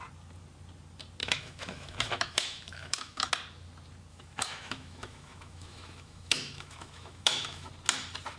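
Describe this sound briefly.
Plastic front bezel of an Asus X550Z laptop's display assembly being pried off its back cover, its snap clips popping loose in a string of sharp plastic clicks.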